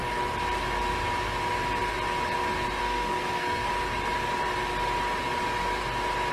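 Indoor bike trainer running under steady pedaling: an even whir with a constant high whine.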